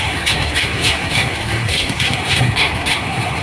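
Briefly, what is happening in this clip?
New Holland 1545 combine harvester running while cutting rice.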